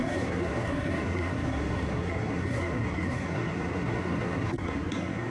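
Wire whisk stirring flour in a plastic mixing bowl, a soft steady scratching, with one sharp tap near the end over a faint steady hum.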